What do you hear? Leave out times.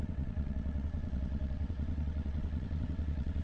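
Motorcycle running on the road, a steady engine drone under heavy low rumble.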